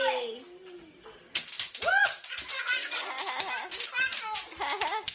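Bubble wrap popping under a small child's running feet: rapid, irregular sharp snaps, with a short lull about a second in. Children squeal and shout over the popping.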